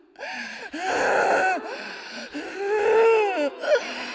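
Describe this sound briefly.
A woman's breathy, rasping vocal sounds: a string of short voiced breaths and moans with wavering, bending pitch, from a possessed woman in a horror scene.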